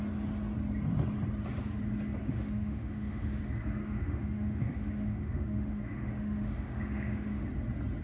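Steady low electrical hum and rumble of a Munich U-Bahn train standing at the platform with its doors open, with one constant tone through it.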